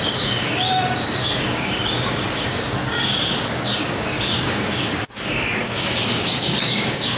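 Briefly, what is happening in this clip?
Birds chirping in short twittering clusters over a steady background hiss.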